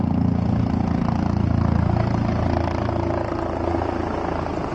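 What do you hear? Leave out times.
Helicopter coming in to land, its rotor and engine loud and steady.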